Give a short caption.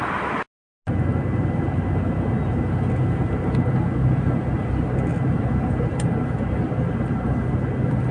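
A vehicle engine running steadily, a low hum under a noisy rush of motion.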